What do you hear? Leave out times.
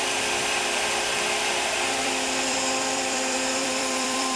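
CNC router spindle with a 1/4-inch single-flute end mill cutting 1/8-inch aluminum sheet: a steady spindle whine over a continuous cutting hiss.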